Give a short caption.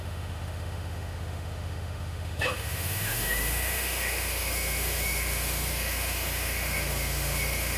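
Portable band sawmill: the engine idles.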